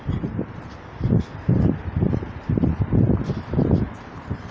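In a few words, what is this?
wind noise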